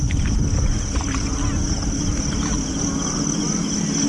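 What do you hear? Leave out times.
Night chorus of frogs and insects in a flooded field: a steady high-pitched drone with repeated frog calls. Under it, low rumbling from wind and movement in the shallow water.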